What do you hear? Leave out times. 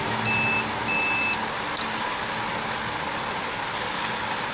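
Steady rushing background noise, like distant traffic.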